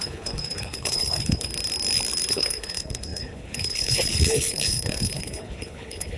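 Small spinning reel working against a hooked fish on ultralight tackle: a fine, high, rapid ticking whir from the reel's gears and drag, breaking off briefly about halfway, with a few soft knocks from handling the rod.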